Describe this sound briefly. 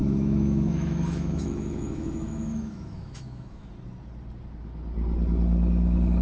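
Kenworth semi truck's diesel engine with straight pipes, pulling up through the gears from a stop. The loud exhaust note climbs with each gear and drops at each of about four shifts, with a high whistle rising and falling alongside it.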